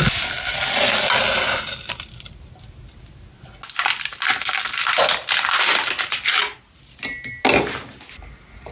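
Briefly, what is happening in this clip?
Beaten egg sizzling in hot oil in a small nonstick saucepan.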